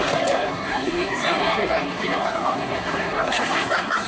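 Steady chatter of many students talking at once in a crowded school cafeteria, with no single voice standing out.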